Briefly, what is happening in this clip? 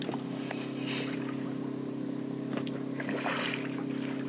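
Boat motor running with a steady low hum, while a hooked redfish splashes at the surface several times.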